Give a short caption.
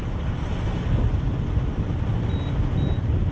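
Steady low rumble of idling diesel truck engines.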